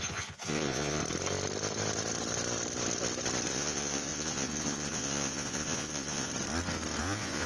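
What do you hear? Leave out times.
Echo Green 24 cc two-stroke brush-cutter engine starting and running at a steady idle.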